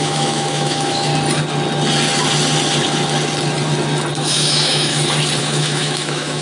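Batter sizzling in mustard oil on a hot iron tawa as more dollops are set down, a steady hiss with a couple of light clicks.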